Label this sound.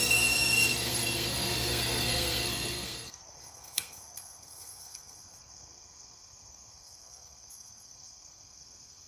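table saw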